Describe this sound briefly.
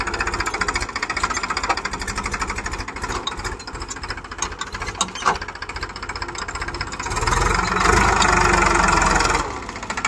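Powertrac tractor's diesel engine running steadily under load as it drags an implement through the soil.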